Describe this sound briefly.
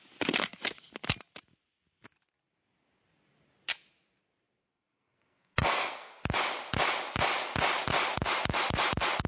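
Taurus PT111 Millennium G2 9mm pistol firing a rapid string of about a dozen shots, each with a short ringing tail.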